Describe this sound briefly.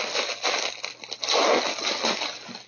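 Plastic bags and fabric crinkling and rustling as they are handled, in three stretches.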